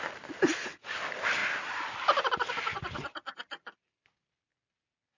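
A man grunting and groaning with effort as he climbs down a tree trunk, over heavy breathy noise. About three and a half seconds in, the sound cuts off to dead silence.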